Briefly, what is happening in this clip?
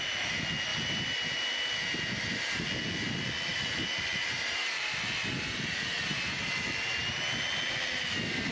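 Angle grinder running with an abrasive disc against a steel plate, cleaning up the surface of the steel: a loud, steady high whine over the rough scrape of the disc on the metal.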